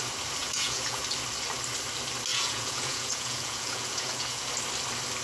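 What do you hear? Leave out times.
Sweet potato chunks frying in a pan of hot oil: a steady bubbling sizzle.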